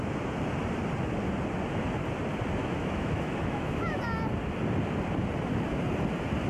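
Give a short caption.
Waterfall on the Yellowstone River heard close at the brink: a steady, even rush of falling water that does not let up.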